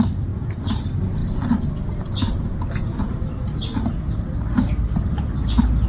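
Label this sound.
horse chewing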